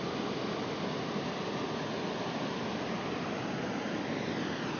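Steady rush of river whitewater where the current spills over a low ledge into rapids, an even noise without breaks.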